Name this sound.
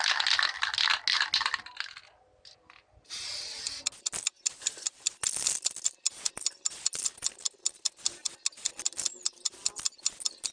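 spray can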